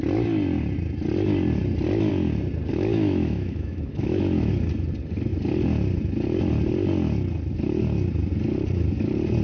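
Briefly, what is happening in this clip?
Pitbike engines running close by.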